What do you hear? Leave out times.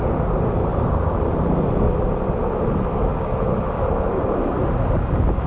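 Yamaha XMAX maxi-scooter's single-cylinder engine running steadily at riding speed, mixed with rushing wind and road noise.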